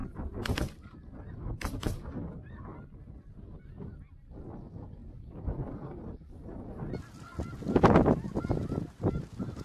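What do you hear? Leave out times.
A flock of snow geese honking overhead, with sharp shotgun reports in two volleys.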